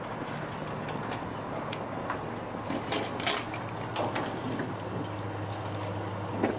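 A steady mechanical hum with a light hiss, with scattered light clicks and knocks. The loudest cluster of clicks comes about three seconds in.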